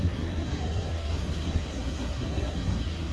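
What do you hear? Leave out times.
Canadian Pacific freight train of tank cars rolling past, its wheels on the rails making a steady low rumble.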